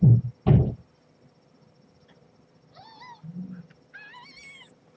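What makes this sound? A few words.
kitten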